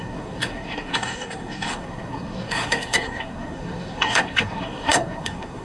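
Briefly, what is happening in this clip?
Hand tools clicking and clinking against the metal masthead fitting.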